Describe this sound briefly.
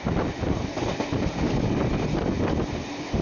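Running noise of a moving steam train heard from on board, with heavy wind buffeting the microphone.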